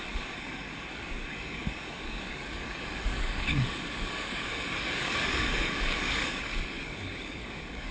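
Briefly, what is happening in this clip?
Ocean surf churning and washing around a camera held at the water's surface.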